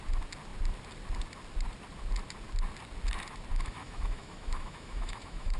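Footsteps walking along a dirt trail at a steady pace, about two steps a second, each step a soft thump with a small scuff of grit, and one louder scuff a little past halfway.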